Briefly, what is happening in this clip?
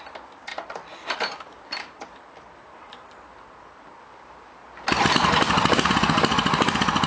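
BSA B40 trials bike's single-cylinder four-stroke engine being kick-started.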